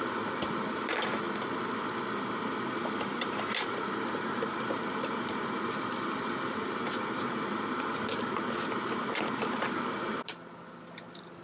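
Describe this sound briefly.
Steady kitchen background hum with a few sharp clinks of stainless-steel containers and a metal tray being set down on the countertop.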